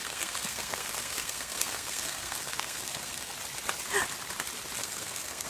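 Steady light rain falling on wet leaf litter, with scattered faint drop ticks. A brief, faint pitched sound comes about three and a half seconds in.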